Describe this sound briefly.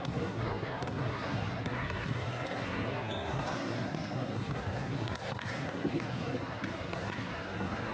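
Basketballs bouncing on a hardwood gym floor amid a continual hubbub of voices, echoing in a large gymnasium.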